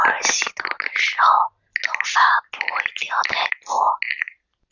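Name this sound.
plastic film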